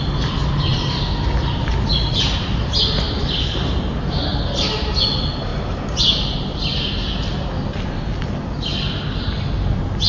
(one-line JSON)
{"title": "Früher Frühling die Vögel freuen sich", "description": "pure expression, no words.", "latitude": "52.50", "longitude": "13.40", "altitude": "39", "timezone": "Europe/Berlin"}